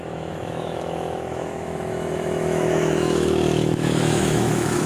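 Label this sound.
motorcycle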